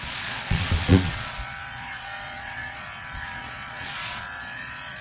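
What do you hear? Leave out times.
Electric dog grooming clippers running steadily with an even buzz while clipping an Airedale's coat, with a few low thumps from handling.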